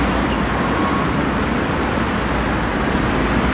Kiryat Ono, Israel - Street, after noon, traffic